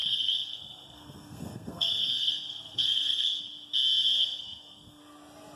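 A building alarm beeping: four loud, high-pitched tones, the first at the start and then about a second apart, each fading away, over a steady low hum.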